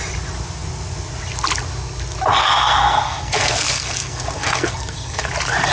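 A hooked sheepshead splashing at the surface beside a kayak, in scattered short splashes over the second half. A hard breath is heard about two seconds in.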